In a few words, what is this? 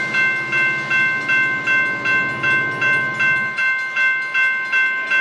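crossing bell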